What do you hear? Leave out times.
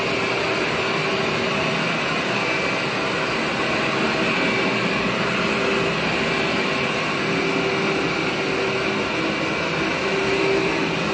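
Corded Workhorse upright vacuum running continuously as it is worked over carpet: an even motor noise with a steady hum and a fainter high tone.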